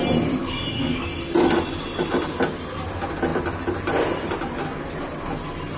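A steel bowl knocks sharply against a cooking pan as chopped potato, tomato and red lentils are tipped in, about one and a half seconds in, with a few lighter clinks after.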